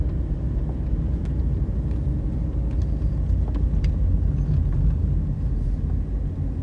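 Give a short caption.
Car driving along a paved road, heard from inside the cabin: a steady low rumble of engine and tyres, with a faint engine hum that shifts a little in pitch.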